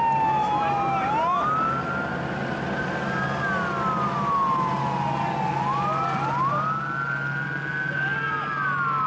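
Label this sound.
police siren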